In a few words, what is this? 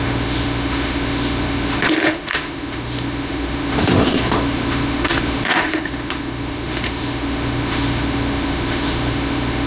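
camera parts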